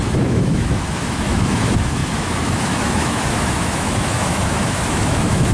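Water rushing steadily out of a dam's arched outlet culvert and foaming down the irrigation channel below, with wind buffeting the microphone.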